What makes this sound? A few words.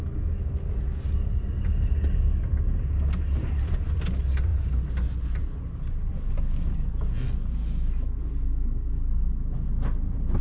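truck engine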